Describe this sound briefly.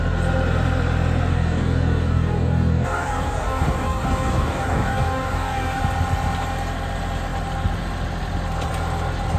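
Kubota L3901 compact tractor's three-cylinder diesel engine running steadily while it works the front-loader grapple.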